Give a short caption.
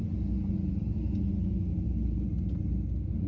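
Cammed LS1 5.7-litre V8 of a C5 Corvette, heard from inside the cabin, running steadily at low revs.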